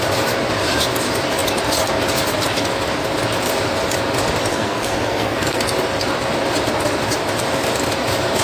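Scattered light clicks and taps from an Epson TM-U220 printer mechanism's metal frame and plastic flex cable being handled, over a faint steady hum.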